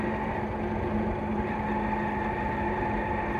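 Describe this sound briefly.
A TVS Sport's small single-cylinder four-stroke engine runs at a steady cruising hum while the motorcycle rides along, under a continuous rush of wind and road noise.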